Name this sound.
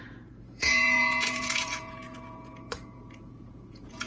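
mixing bowl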